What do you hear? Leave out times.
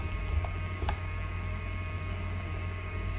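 Computer keyboard typing.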